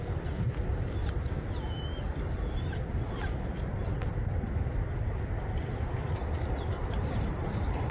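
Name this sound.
bird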